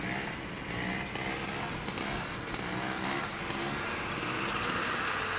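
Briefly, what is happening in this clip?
Trials motorcycles' single-cylinder engines running alongside a moving car, heard from inside the car's cabin over the car's own engine and road noise.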